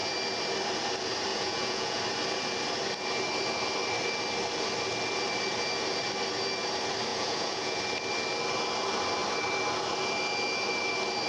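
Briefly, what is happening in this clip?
Steady machine hum and hiss of aquarium equipment such as air pumps and filters.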